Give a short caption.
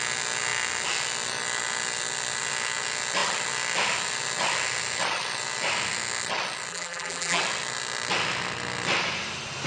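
AC TIG welding arc buzzing on aluminium.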